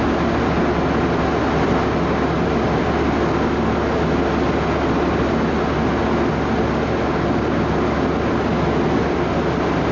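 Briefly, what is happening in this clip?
Steady drone of a large car ferry's machinery, heard on its upper deck while it berths: an even rumble with a low, constant hum.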